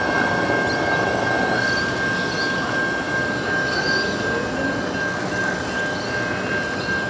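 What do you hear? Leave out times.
Adelaide Metro 4000-series electric train running away along the track, with a steady high whine over rail noise.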